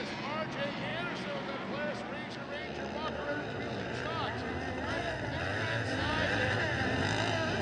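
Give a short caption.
Several racing UTV engines revving up and down as the pack races over dirt jumps.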